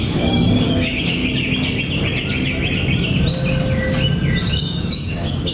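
Several caged green leafbirds (cucak ijo) singing at once: a dense, continuous mix of overlapping whistles, chirps and trills, over low background noise.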